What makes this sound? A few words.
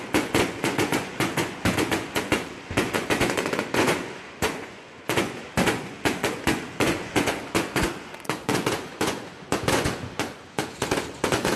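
fireworks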